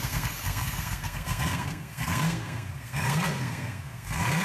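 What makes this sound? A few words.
car engine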